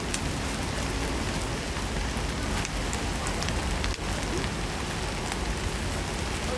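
Food sizzling steadily as it fries in a hot pan, with a few sharp clicks of utensils.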